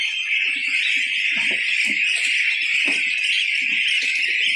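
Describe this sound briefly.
A large flock of young goslings peeping together in a continuous high-pitched chorus. Underneath are soft rustling and knocks from grass feed being mixed by hand in a plastic bucket.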